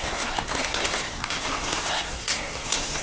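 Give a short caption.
Crinkling and rustling of a padded paper mailer as a coil of metal brake line is pulled out of it.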